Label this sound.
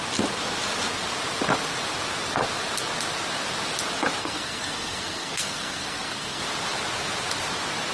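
mixing bowl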